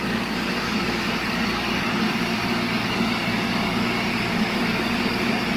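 Engine of the S-125 Newa SC's tracked launcher vehicle running steadily at idle. It cuts off suddenly near the end, leaving a quieter steady hum.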